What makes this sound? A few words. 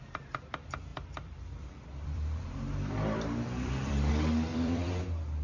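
vehicle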